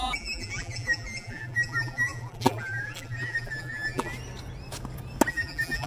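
Birds singing in high whistled phrases, with the sharp pops of a tennis ball struck by racquets during a rally: once about two and a half seconds in and again, louder, near the end.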